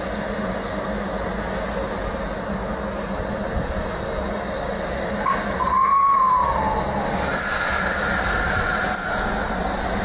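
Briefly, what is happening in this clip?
Narrow-gauge steam locomotive No. 190 Lyd, a 2-6-2 tank engine, moving slowly with steady hissing steam from its open cylinder drain cocks.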